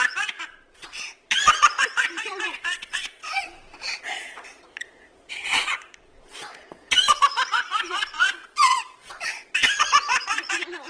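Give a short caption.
A baby laughing hard in repeated bouts of giggles and belly laughs, with short breaks between them.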